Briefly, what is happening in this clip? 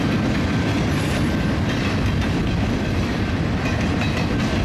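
Double-stack intermodal container train rolling steadily past: a continuous heavy rumble of the well cars with the clickety-clack of wheels over rail joints and the crossing.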